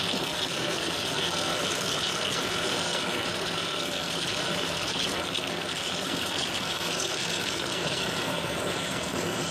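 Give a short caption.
Large lathe turning a long steel bar while a trepanning tool cuts a 10½-inch bore through it: a steady machine noise with a dense hiss and several steady tones.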